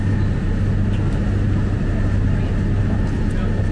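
Steady low rumble of a passenger train running, heard from inside the carriage.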